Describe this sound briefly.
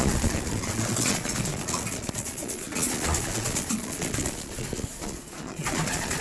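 Young racing pigeons cooing inside a small wooden loft, with the sharp clatter of wings several times as birds take off and land.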